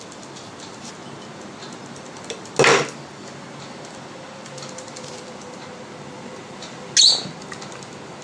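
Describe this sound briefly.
A budgerigar's claws tick faintly on a hard tabletop.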